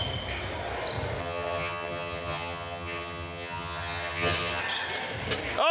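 A basketball being dribbled on a hardwood gym floor over the low background of the gym, with a few sharper knocks late on.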